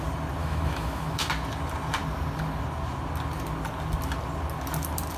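Rotring Isograph technical pens and their plastic case being handled: a few sharp clicks about one and a half seconds in, then a run of lighter ticks and taps later on. A steady low hum runs underneath.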